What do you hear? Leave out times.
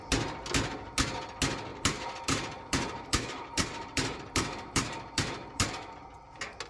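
Hammering.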